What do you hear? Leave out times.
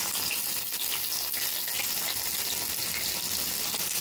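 Sliced onions sizzling in hot oil in an iron kadai, the sizzle easing a little as they cook, with a metal spatula scraping and clicking against the pan as they are stirred.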